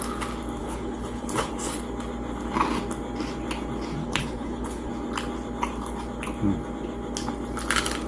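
A crispy thin-crust pepperoni pizza slice being bitten and chewed: scattered crisp crunches, the sharpest near the end.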